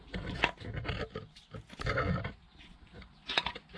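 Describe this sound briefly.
Screwdriver prying the rubber impeller out of a Bukh DV10 diesel's raw-water pump housing.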